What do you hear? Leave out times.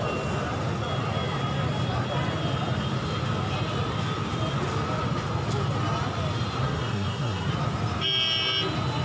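Dense street hubbub of a packed crowd and slow traffic, with many voices at once.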